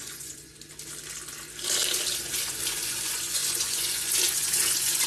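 Kitchen tap water pouring onto cooked spaghetti in a stainless-steel colander, rinsing the drained pasta. The flow gets much louder about one and a half seconds in and then runs steadily.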